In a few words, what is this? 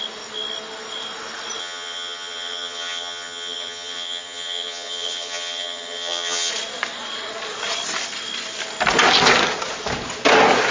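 insect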